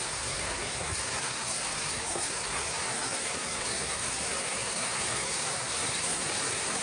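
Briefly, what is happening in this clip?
Heavy rain pouring down onto a paved driveway, a parked car and nearby roofs. It is a dense, even hiss that holds steady throughout.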